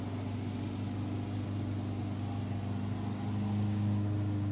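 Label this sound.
machine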